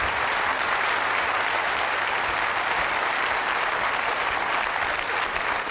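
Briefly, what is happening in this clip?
Studio audience applauding steadily, a dense even clapping.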